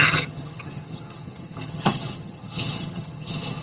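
A hooded sweatshirt being pulled off over a man's head: a short loud breathy huff, muffled by the fabric, just after the start, then soft rustling of cloth with a small click about two seconds in.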